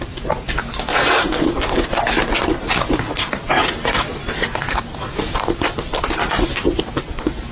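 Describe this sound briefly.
Close-miked eating sounds of blue mousse cake: chewing and small mouth clicks and smacks in several bursts, with short pauses between.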